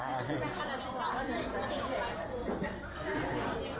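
Indistinct chatter of several voices in a busy restaurant dining room, no words clear.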